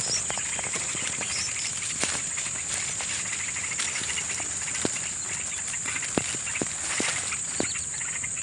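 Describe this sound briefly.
Outdoor ambience dominated by a steady, high-pitched insect chirring that does not change.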